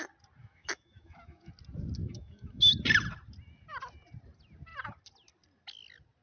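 Bird calls: a loud high call about three seconds in, followed by several short downward-sliding calls about a second apart. A few sharp clicks come near the start.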